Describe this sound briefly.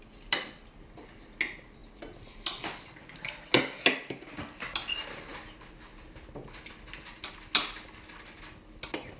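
Dishes and cutlery clinking and clattering in irregular runs of sharp, ringing knocks.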